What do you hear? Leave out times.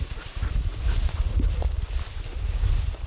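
Footsteps swishing and crunching through tall dry grass, with wind rumbling on the microphone.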